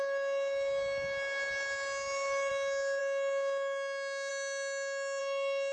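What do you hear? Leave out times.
American Signal T-128 rotating dual-tone outdoor warning siren sounding a steady tone for its weekly test. The pitch holds steady while the loudness slowly swells and fades as the horn sweeps around.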